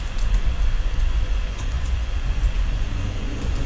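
A few faint, scattered computer keyboard key clicks over a low steady hum.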